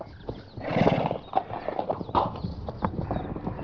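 Hoofbeats of horses being ridden at a walk: an irregular clip-clop of hooves, with a louder burst of sound about a second in.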